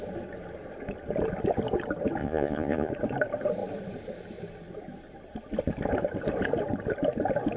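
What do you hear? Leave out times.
Scuba regulator exhaust bubbles heard underwater.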